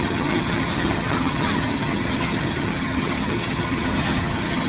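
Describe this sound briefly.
Freight cars of a mixed freight train rolling past at speed: a steady rumble and clatter of steel wheels on rail.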